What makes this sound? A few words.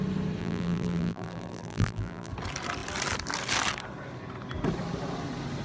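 plastic bag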